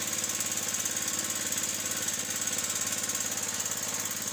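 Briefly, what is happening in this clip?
Small outrigger fishing boat's engine running steadily at a constant pitch.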